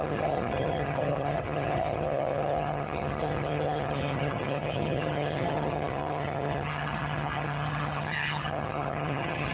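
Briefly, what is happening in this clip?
Bus engine running as heard inside the cabin.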